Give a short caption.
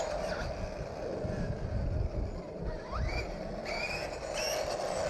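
1/5-scale MCD X5 electric rally RC car with a Lehner 3080/6 brushless motor driving on asphalt: the motor's whine rises and falls in pitch several times as it accelerates and slows, with short tyre scrapes in between.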